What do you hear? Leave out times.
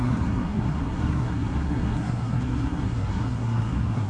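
ATV engine running steadily at an even pitch.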